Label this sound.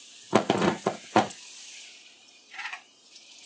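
cooking pot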